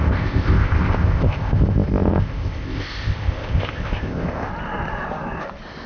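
Wind rushing over the microphone of an electric dirt bike rider's helmet camera, with tyres crackling over a gravel track. The rush eases off toward the end as the bike slows.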